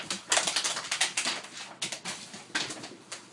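Wrapping paper crinkling and rustling in quick, irregular bursts as dogs handle a wrapped present.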